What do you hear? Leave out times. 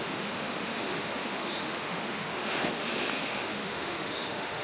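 Steady, faint outdoor background hiss with no distinct events.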